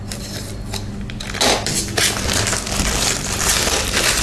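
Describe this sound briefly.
Clear plastic shrink wrap on a cardboard product box being slit with a blade, a few short scratchy strokes.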